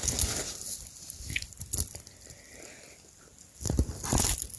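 Scattered crunching and crackling of ice and snow, quiet in the middle, with a louder burst of crunching about four seconds in.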